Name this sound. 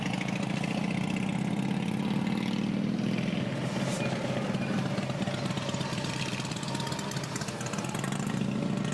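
vehicle engine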